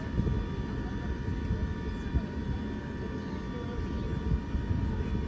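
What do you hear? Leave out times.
Airbus A350 airliner cabin noise during taxi: a steady low rumble with faint, constant high engine whine tones.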